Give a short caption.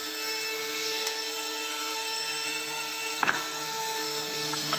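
An electric power tool's motor running steadily with a high whine.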